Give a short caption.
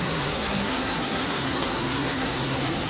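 MC-130H Combat Talon II's four T56 turboprop engines and propellers running steadily as the aircraft taxis: a continuous roar with a steady low drone.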